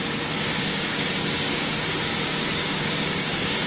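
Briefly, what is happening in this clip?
Steady mechanical hum and hiss of background machinery, even in level throughout.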